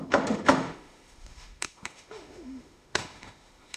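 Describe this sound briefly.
Light handling noise.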